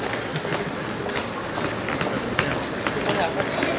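Busy street ambience: indistinct voices of passers-by and many quick footsteps clicking on paving.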